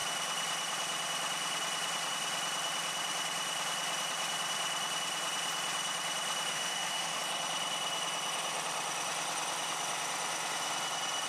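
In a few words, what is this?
diesel engine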